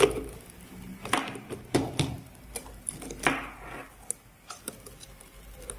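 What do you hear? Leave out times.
Handling noise from a roll-up silicone keyboard and its cable.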